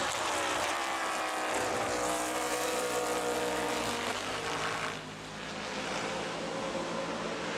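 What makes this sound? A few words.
race car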